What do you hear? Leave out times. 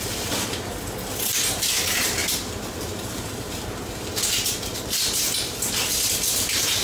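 An onion being peeled by hand: scattered papery rustles and light crackles in irregular clusters.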